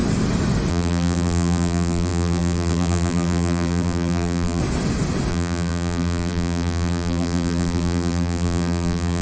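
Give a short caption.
A freight train's loaded hopper cars rolling past on steel rails: a loud, steady rumble.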